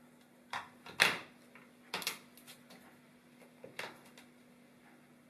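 A handful of short clicks and knocks from a handheld clamp meter being handled and set down on a tile floor, the loudest about a second in, over a faint steady hum.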